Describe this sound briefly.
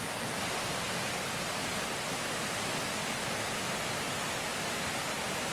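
Waterfall rushing, a loud steady sound of falling water plunging down a rock face.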